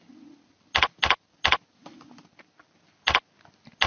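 Computer keyboard keys being pressed as a word is typed in: a few separate keystroke clicks, a cluster about a second in and another near three seconds.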